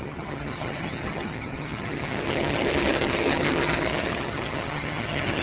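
Small waves of the calm Mediterranean Sea lapping and washing against shoreline rocks, swelling a little louder as a wave comes in around the middle.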